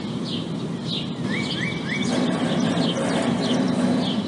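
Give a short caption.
Songbirds chirping in quick, repeated short notes over a steady low machine hum.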